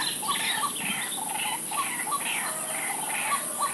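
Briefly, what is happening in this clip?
Rapidly repeated bird calls, white-breasted waterhen (ruak-ruak) calls played back from an mp3 as a trapping lure.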